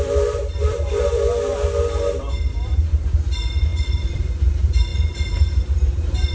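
Steam locomotive whistle blowing a long, hissing chord that stops about two and a half seconds in. Then comes a high metallic ringing in short repeated strokes, over the low rumble of the train running.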